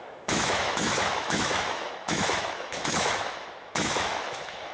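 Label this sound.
shotgun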